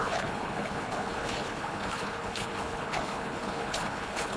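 Scissors cutting a strip of continuous-form printer paper: irregular sharp snips, the loudest near the end, over a faint steady hum.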